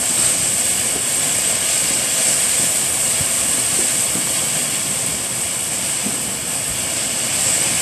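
Ground fountain firework spraying sparks: a steady, high-pitched hiss.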